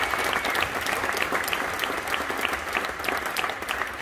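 Audience applauding, a dense patter of hand claps with some single claps standing out.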